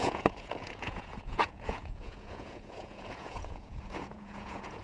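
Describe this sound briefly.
Fabric rustling and crinkling as a front pack is pulled out of its drawstring stuff sack, with a few sharp clicks scattered through it.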